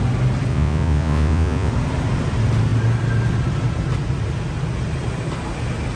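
Toyota Vios engine idling with a steady low hum.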